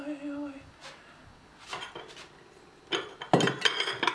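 Porcelain plates clinking and clattering as they are picked up and shifted on a table, a quick run of knocks and clinks starting about three seconds in, after a few faint clicks.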